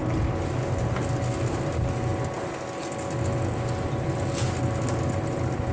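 Bible pages being leafed through, a soft rustling with light scattered clicks over a steady room hum.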